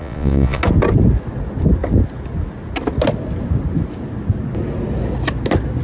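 Skateboard wheels rolling over rough asphalt with a steady low rumble, broken by a few sharp knocks of the board at about a half, three, and five and a half seconds in.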